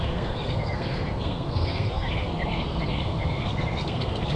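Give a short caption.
Small birds chirping over and over above a low rumble of wind.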